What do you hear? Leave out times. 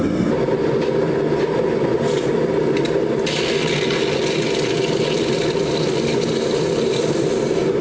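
Red-hot steel bar quenched in a tank of water: steady boiling and hissing as the water flashes to steam around the glowing metal.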